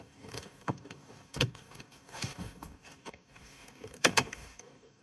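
A series of clicks and knocks from handling inside a car's cabin, with two sharp clicks about four seconds in.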